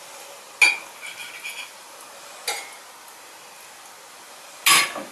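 Serving cutlery clinking and scraping against a ceramic oven dish and plate as food is dished out: a few separate sharp clinks, the loudest about four and a half seconds in.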